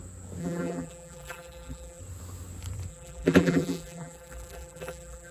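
A freshly killed hen being skinned by hand at the wings: two short rough sounds from the carcass as the skin is pulled, a softer one near the start and a louder one about three and a half seconds in, over a steady low hum.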